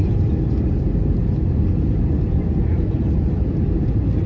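Steady low rumble inside the cabin of an Airbus A320 on descent: air rushing past the airframe together with engine noise, with flaps and spoilers extended.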